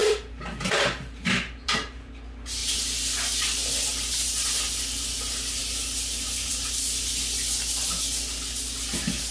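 A few short knocks and clinks, then a kitchen tap is turned on about two seconds in and runs with a steady hiss.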